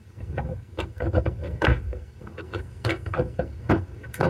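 Hard 3D-printed plastic parts of a fan fume-extractor housing knocking and clicking together as the funnel shroud is seated on the filter frame: a run of sharp taps and clicks, the loudest about two seconds in.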